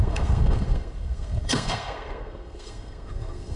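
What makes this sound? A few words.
shotgun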